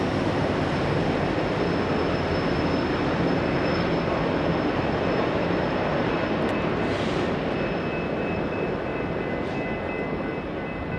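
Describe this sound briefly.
Loaded coal train passing at speed: the steel wheels of the coal cars run over the rails with a steady, loud rolling rumble and rattle.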